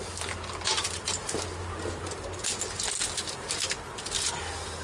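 Scattered clicks and light knocks as a portable tyre compressor is set down and its coiled air hose and fittings are handled, over a low steady hum.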